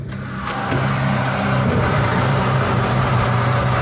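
Electric oven's fan running with a steady hum and whoosh that grows louder about a second in, with a couple of light clicks as a metal cake tin is set on the oven's wire rack.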